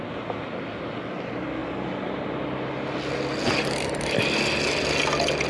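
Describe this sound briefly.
Water lapping around the kayak.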